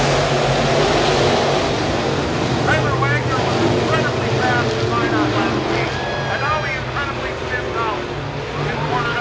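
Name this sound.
race cars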